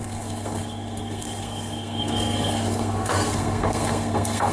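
Thick Mysore pak batter of gram flour and ghee being stirred with a silicone spatula in a nonstick pan, with a faint steady sizzle under a low hum. The spatula scrapes and knocks against the pan twice, once a little past halfway and once near the end.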